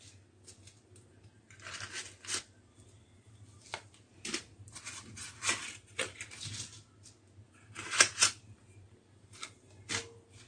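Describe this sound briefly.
A thin plastic sheet crinkling and dry crumbs crunching as cookies are pressed by hand into crushed crumbs, in short, irregular rustles.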